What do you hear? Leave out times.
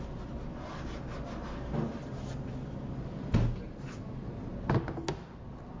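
Steady low hum of kitchen equipment with scattered short knocks and clatters of work at a pizza counter.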